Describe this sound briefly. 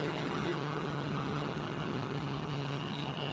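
Steady street traffic noise.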